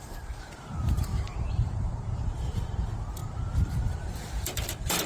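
A distant siren wailing, its pitch rising and falling in two slow sweeps, over a steady low rumble. About five seconds in comes a short burst of sharp clinking as the metal seekh kebab skewers are handled.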